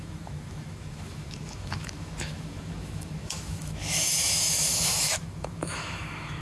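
Mouth noises close to a phone microphone: a sharp click about three and a half seconds in, then a breathy blow or hiss into the microphone lasting over a second, over a low steady hum.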